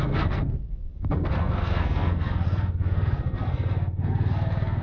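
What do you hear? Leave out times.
Motorcycle engine running steadily while riding, with wind rushing over the microphone.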